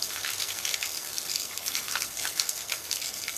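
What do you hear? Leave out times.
Heavy rain falling steadily, a dense hiss full of sharp drop splashes, with rainwater pouring from a roof spout onto hard ground.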